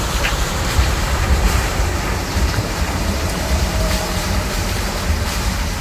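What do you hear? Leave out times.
Steady wind on the microphone: a low rumble under a constant rushing hiss, with a few faint ticks.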